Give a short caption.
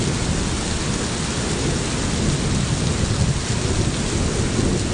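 Thunder rumbling, swelling and fading in rolls, over the steady hiss of rain.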